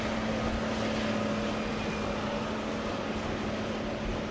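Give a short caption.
Diesel engines of heavy military equipment running steadily.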